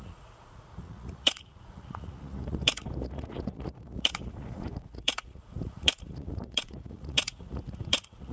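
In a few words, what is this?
airsoft gun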